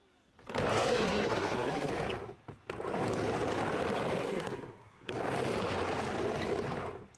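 Skateboard wheels rolling on concrete, a loud rough rumble that comes in three stretches of about two seconds each with short breaks between.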